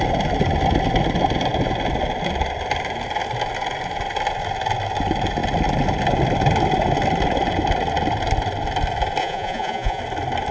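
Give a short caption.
Muffled underwater sound through a camera housing: a scuba diver breathing through a regulator.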